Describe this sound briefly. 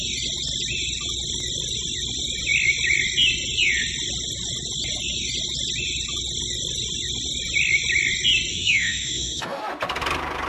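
Birds chirping over a steady high-pitched ambience.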